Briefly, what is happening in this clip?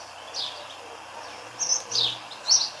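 House sparrow chirping: clusters of short, sharp cheeps repeated throughout.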